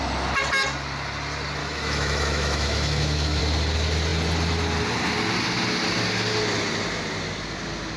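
A vehicle horn gives two quick toots about half a second in. Then a heavy truck's engine runs as it passes, with road noise that swells in the middle and eases off toward the end.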